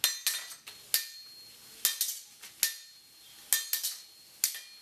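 Blacksmith's hand hammer striking metal on an anvil, about one blow a second with some in quick doubles, each blow ringing briefly.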